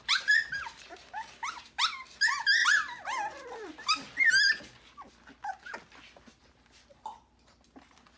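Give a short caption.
Two-and-a-half-week-old Siberian husky puppies squealing and yipping in many short, high-pitched cries.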